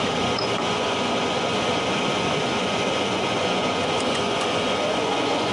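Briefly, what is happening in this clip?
Steady whir of a powered-on Sovol SV01 3D printer's cooling fans.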